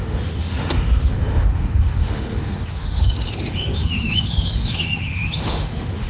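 Outdoor ambience: wind rumbling on the microphone, with birds chirping faintly from about two and a half seconds in, including a quick trill.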